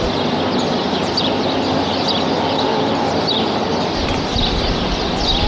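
Open-air field ambience: a steady low hiss with small birds chirping faintly, a short chirp every half second to a second.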